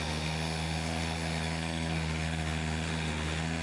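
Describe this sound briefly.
Antique farm tractor engine running hard under load while pulling a weight-transfer sled.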